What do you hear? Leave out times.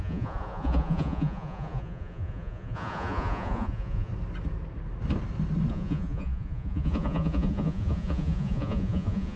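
Tractor engine running steadily as it pulls a trailed crop sprayer.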